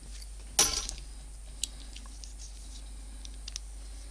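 A small metal screwdriver set down on a workbench with one sharp clack about a second in and a brief rattle, then a lighter click and a few faint ticks of small parts being handled.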